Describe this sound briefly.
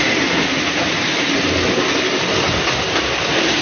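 Electric model trains running on metal layout track: a steady whirring of motors and rattle of wheels on rails.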